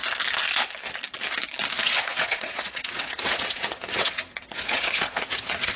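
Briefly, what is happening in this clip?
Plastic wrapper of a trading card pack being torn open and crinkled by hand: a dense, irregular crackling.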